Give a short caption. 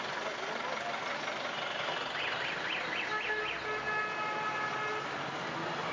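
Busy street traffic noise.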